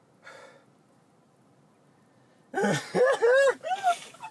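A man's helpless, high-pitched laughter, like a hyena: a short breath, a silent stretch as he is doubled over, then nearly three seconds in a quick run of loud laughs, each rising and falling in pitch.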